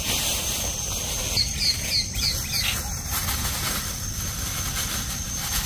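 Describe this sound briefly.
A steady, high-pitched insect trill runs throughout.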